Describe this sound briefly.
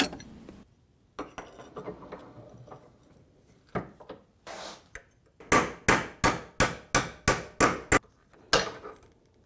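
Metal clinks and rattles as a seized excavator hand-throttle lever assembly is worked apart.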